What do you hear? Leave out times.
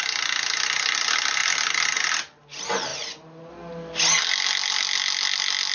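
Bosch GDR 12V-105 cordless impact driver hammering under load as it drives a 20 mm bit into a timber board, a fast, even rattle of impacts.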